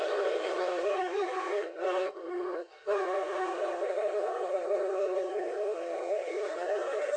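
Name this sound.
train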